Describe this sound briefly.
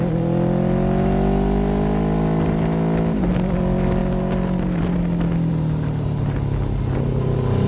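Motorcycle engine heard from the rider's own bike on the move, its pitch repeatedly climbing under acceleration and dropping back at gear changes, over a steady rush of wind and road noise.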